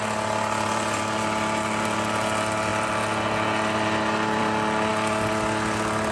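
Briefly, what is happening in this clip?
Old spindle moulder (wood shaper) running steadily, its electric motor humming and the cutter head spinning.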